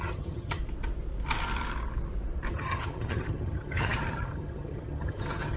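Small die-cast toy jeep's wheels rolling and scraping on a hard surface as it is pushed back and forth by hand, in about four short passes with a few light clicks.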